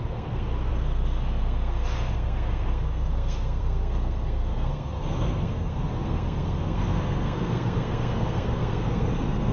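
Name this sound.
truck engine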